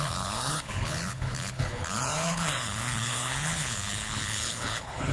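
Motocross dirt bike engines racing on a dirt track. Their pitch climbs and drops again and again as the riders open and close the throttle through the course.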